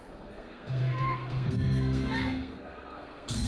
都歷, Chenggong Township - Aboriginal small village
Aboriginal small village, Residents Activity Center, The weather is very hot
6 September, 16:15